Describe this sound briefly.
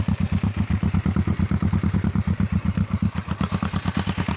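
Kawasaki EN500's parallel-twin engine idling steadily, its exhaust beat an even, fast train of pulses.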